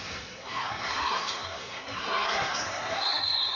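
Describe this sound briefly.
A basketball dribbling on a hardwood gymnasium floor during play, with shouting voices from players and spectators rising and falling around it.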